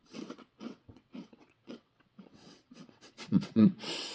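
Crunchy Hot & Spicy Cheez-It crackers being chewed close to the microphone: crisp crunches about two a second. Near the end there is a short vocal sound and a loud breath out.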